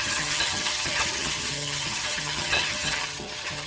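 Pieces of cut okra dropping into hot oil in a cast-iron kadai and sizzling steadily as they fry, with a few small clicks.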